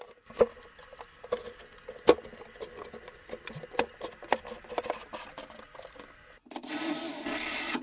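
Scattered light knocks and clatter as the wooden cabinet is handled and turned over. About six and a half seconds in, a Bosch 18 V cordless drill starts running a hole saw into the cabinet's white panel, stops for a moment, then cuts steadily and louder.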